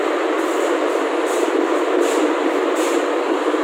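Steady, even background noise of the room, a continuous hiss with no speech, and a few faint, short high-pitched sounds in the second half.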